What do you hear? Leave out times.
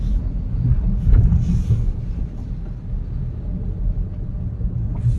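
Car driving on a rain-wet road heard from inside the cabin: a steady low rumble of engine and tyres.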